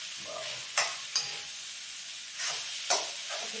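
Metal spoon stirring poha in a steel kadai on a gas stove, with sharp scrapes and clinks against the pan about a second in and again about three seconds in, over a steady hiss of frying.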